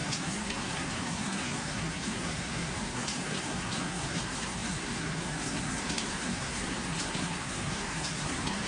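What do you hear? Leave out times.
Bathroom shower running steadily: water spraying and splashing down, with scattered small drips and spatters.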